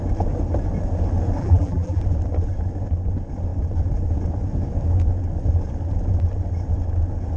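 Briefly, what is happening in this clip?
Steady wind buffeting the microphone and the low rumble of a mountain bike riding over rough ground.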